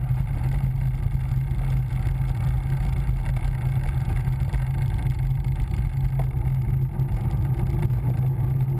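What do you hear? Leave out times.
Steady, loud wind and road rumble on a bicycle-mounted camera's microphone during a fast road descent.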